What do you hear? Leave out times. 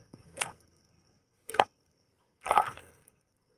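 A hand scooping and digging in shallow muddy water, making about a dozen short, separate splashes and sloshes.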